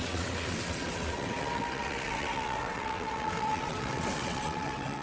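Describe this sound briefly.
BNSF freight train of covered hopper cars rolling past, with a steady high wheel squeal over the rumble of the cars. The rear locomotives pass and the noise fades.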